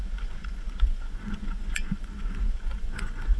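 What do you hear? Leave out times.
Low rumble of wind and handling noise on a helmet camera's microphone, with scattered sharp clicks and knocks from ski gear.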